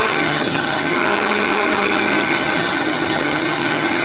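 Countertop blender motor running at full power, puréeing tomatoes and chopped vegetables into sauce. Its pitch sags and recovers as the blades take the load, then settles a little lower about three seconds in.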